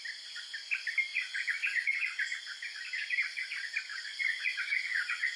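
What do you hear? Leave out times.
Yellow-vented bulbul calling: rapid chirping notes almost without pause, over a steady high insect drone.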